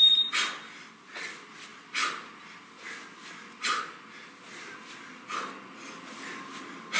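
An interval timer beeps once, a high steady tone just under a second long, marking the start of a 20-second work interval. Then a man exhales sharply in time with two-hand kettlebell swings: five forceful breaths about every second and a half, with lighter breaths between.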